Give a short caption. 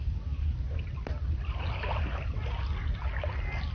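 Small waves lapping and washing over a pebble beach.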